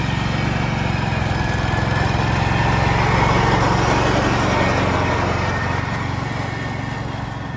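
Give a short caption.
1969 Ford 140 garden tractor's engine running steadily with its mower deck cutting through and mulching dry leaves.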